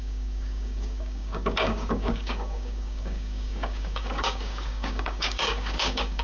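A wooden door being opened, its handle and latch clicking and rattling, with a few sharp knocks, the loudest just before the door swings open. A steady low hum runs underneath.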